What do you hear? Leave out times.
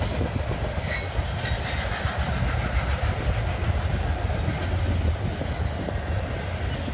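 Double-stack container freight train rolling past: a steady rumble of steel wheels on rail, with repeated clacking as the wheels pass over rail joints.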